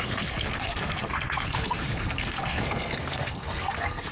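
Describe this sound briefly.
Water steadily splashing and trickling into a fish pond, like a small fountain's fall, with many small splashes.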